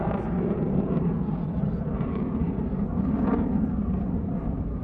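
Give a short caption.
Jet noise from an F-22 Raptor's twin turbofan engines as it flies its display overhead: a steady, loud rushing noise.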